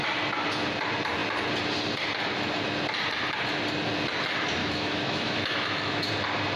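Steady machine noise from a running vertical injection moulding machine with a rotary table: a constant hum that shifts lower about four seconds in, with a few light metallic clinks.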